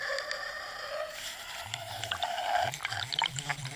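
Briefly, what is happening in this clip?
Scraping, knocking and clicking picked up underwater by a Waterwolf camera rigged on a fishing line while a hooked pike thrashes on the lure.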